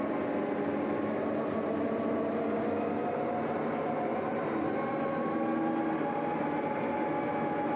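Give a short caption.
Heavy-equipment diesel engine working under load, its pitch slowly rising and falling as it pulls through a pass.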